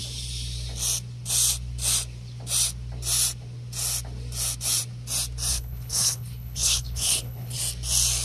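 Aerosol penetrating lubricant sprayed through a straw nozzle onto a rusted, sticky front grille lock. It hisses briefly at first, then comes in short squirts about two a second.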